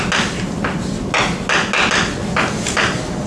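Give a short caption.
Chalk writing on a blackboard.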